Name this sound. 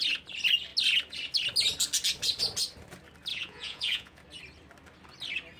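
budgie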